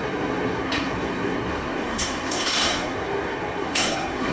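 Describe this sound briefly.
Plate-loaded barbell clanking during power cleans: a series of sharp metallic clinks and knocks as the bar is pulled off the floor and caught at the shoulders.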